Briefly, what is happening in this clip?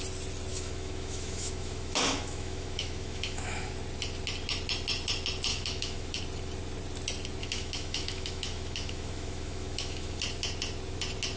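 Knife blade cutting a soft dhokla and clicking and scraping against the plate in runs of quick ticks, over a steady low hum.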